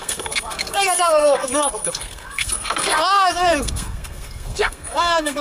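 A man shouting short calls at a pair of draft horses hitched to a log, three loud rising-and-falling shouts about two seconds apart, with harness chains clinking between them.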